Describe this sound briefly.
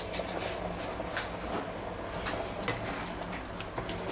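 Salt shaken from a shaker over a pan of goulash.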